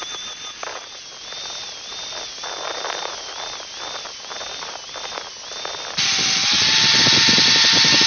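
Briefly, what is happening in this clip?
Electric angle grinder with a thick abrasive disc grinding a 10 mm aluminium plate into a bracket shape, its motor whine dipping and recovering as the disc bites.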